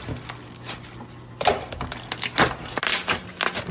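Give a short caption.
Hands squeezing, folding and poking thick slime: an irregular run of sticky clicks, crackles and small pops as air pockets burst.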